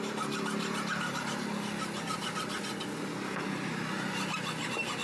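Small metal file rasping in short strokes across the tips of a wooden slingshot fork, cutting the grooves for the bands, with a few light clicks. A steady engine hum runs underneath.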